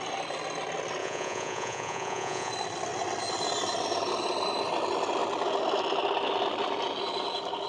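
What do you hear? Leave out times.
Model Class 37 diesel locomotive's sound decoder playing the English Electric V12 engine with its turbocharger whine through an ESU EM1 speaker, the engine note rising and falling in pitch several times, along with the rattle of the model's wheels and wagons on the track.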